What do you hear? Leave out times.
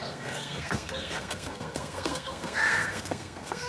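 Chickens clucking.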